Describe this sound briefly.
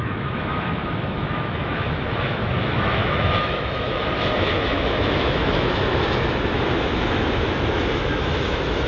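Airbus A380's four jet engines on final approach.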